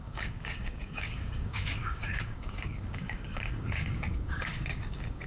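Plastic 3x3 Rubik's-type cube being turned quickly by hand, its layers clicking as each turn snaps into place, about three or four irregular clicks a second over a steady low hum.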